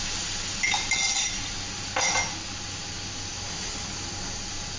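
Milk and cornflour mixture sizzling in a hot frying pan, the sizzle growing fainter as the milk takes up the heat. Sharp clinks of utensils against the pan about a second in and again a little after two seconds are the loudest sounds.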